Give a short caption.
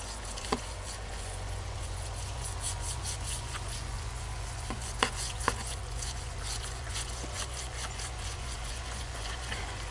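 Scattered sharp knocks and clicks with stretches of rubbing or scraping, over a steady low hum.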